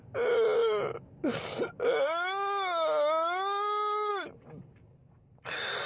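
A man crying theatrically: short sobbing sounds, then one long high wail of about two and a half seconds that dips and rises in pitch, then a sharp noisy breath near the end.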